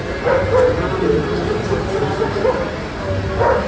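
A dog whining and yipping in a series of short, high cries.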